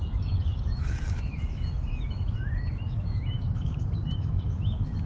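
Small birds chirping and singing over a steady low rumble, with a short splash of water about a second in from a hooked catfish thrashing at the landing net.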